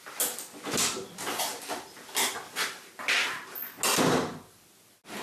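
A string of sharp knocks and bumps, about two a second, the loudest a hard bang about four seconds in. The sound then cuts off, and a steady rumble of a wheeled cart rolling on a concrete floor starts near the end.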